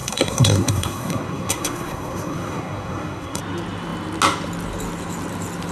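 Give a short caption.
Metal wire whisk stirring flour into a wet dough mixture in a glass bowl, with scattered clinks and taps of the wires against the glass.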